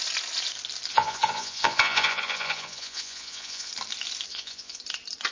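Breaded bluegill fillets sizzling in oil that is too hot in a stainless steel frying pan, browning them to the point of burning. A spatula clinks and scrapes against the pan several times about a second or two in as pieces are lifted out, and the sizzle dies down over the rest.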